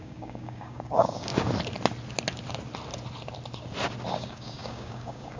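Miniature pinscher chewing a soft meat treat: faint smacking and clicking mouth sounds, loudest about a second in and again around four seconds in.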